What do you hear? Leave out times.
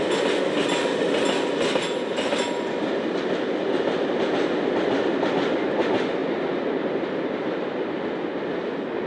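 Freight train of tank wagons passing close by, its wheels clattering over the rail joints.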